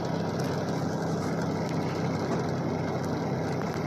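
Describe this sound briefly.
A vehicle engine running steadily, heard as a constant low hum, with scattered light clicks over it.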